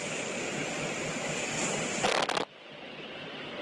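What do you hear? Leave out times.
Steady rush of pumped water streaming up the sheet wave of an indoor flowboarding wave machine.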